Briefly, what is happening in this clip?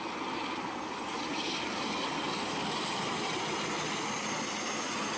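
Full-size loco-hauled passenger train passing at speed.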